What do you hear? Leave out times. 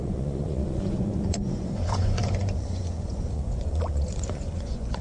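A steady low rumble with a few sharp light clicks scattered through it, while a baitcasting reel retrieves a jerkbait.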